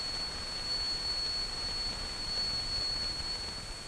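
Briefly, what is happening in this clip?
A steady, high-pitched single test tone from a horn loudspeaker, picked up by a microphone over a faint hiss. Its loudness drops and comes back several times as a board is held in the way of the reflected and direct sound beams.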